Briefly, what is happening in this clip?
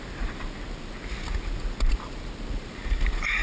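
A climber's footsteps crunching in snow and scraping on rock.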